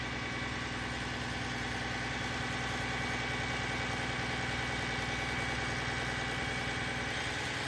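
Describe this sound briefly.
Detroit Diesel Series 60 engine of a 2001 American LaFrance Eagle tower ladder truck running steadily, with a steady high whine over it, while the aerial boom is being raised. The engine note shifts slightly a few times.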